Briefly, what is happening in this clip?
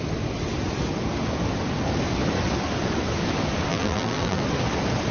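Fast mountain river rapids.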